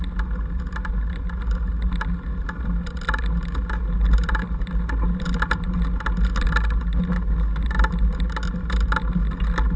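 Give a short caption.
Mountain bike riding over a rough dirt track, with many small rattles and knocks from the bike and its handlebar camera mount over a steady wind rumble on the microphone.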